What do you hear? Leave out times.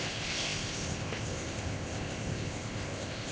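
Gas cutting torch hissing steadily as it cuts through a steel rail, over the low steady hum of an idling engine.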